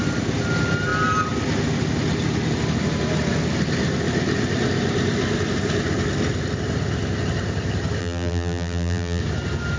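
A B-17 bomber's four Wright R-1820 radial engines running at low taxiing power as it rolls past, a loud steady rumble that eases slightly near the end.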